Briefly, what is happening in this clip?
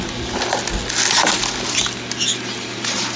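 Paper muffin cups and napkins crinkling and rustling as hands handle a small plastic container, with a few light clicks.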